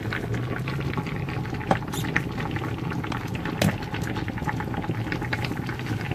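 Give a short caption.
A pot of vegetable soup with pork ribs bubbling on the stove.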